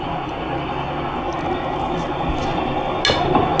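Steady running noise inside a bus cabin, with two short clicks near the end.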